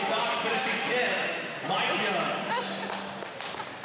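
Indistinct talking among people in a large hall.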